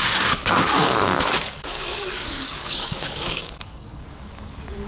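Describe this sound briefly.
Protective film and adhesive tape being peeled off a new car's paint and door sill.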